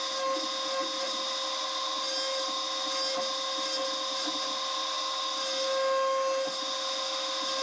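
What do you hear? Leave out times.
CNC mill's end mill hogging metal off the bottom of a part under flood coolant.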